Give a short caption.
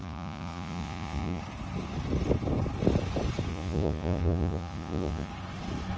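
Kubota DC-70 rice combine harvester's diesel engine running steadily as the machine cuts rice, with wind buffeting the microphone in irregular gusts.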